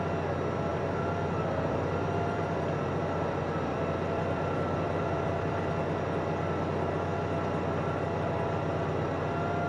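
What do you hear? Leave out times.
Tractor diesel engine running steadily under load while pulling a reversible plough through the soil, a continuous low drone with a steady whine on top.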